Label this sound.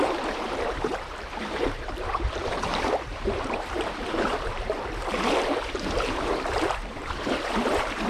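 waves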